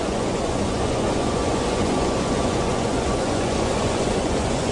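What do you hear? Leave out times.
Montmorency Falls, a high waterfall, rushing in a loud, steady, even roar of falling water.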